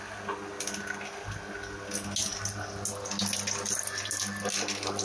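Kuvings C7000 slow masticating juicer running with a steady low motor hum, its auger crushing whole oranges with scattered short cracks and crackles.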